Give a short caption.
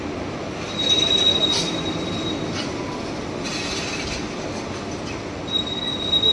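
Indian freight train of open box wagons rolling past, with a steady rumble of wheels on rail.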